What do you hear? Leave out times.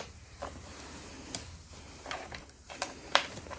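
Scattered small clicks and rustles of wires and plastic connectors being handled and plugged together in a scooter's wiring harness, over a faint low hum.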